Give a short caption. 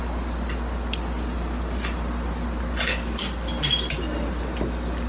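Metal fork clinking and scraping against a plate of spaghetti.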